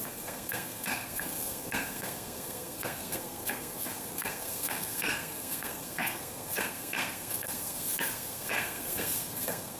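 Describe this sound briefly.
Kitchen knife slicing a garlic clove thinly on a wooden cutting board.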